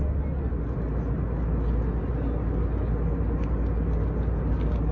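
Steady low roar inside the cabin of an Airbus A320-214 in cruise: its CFM56 turbofan engines and the airflow over the fuselage, heard from a window seat over the wing.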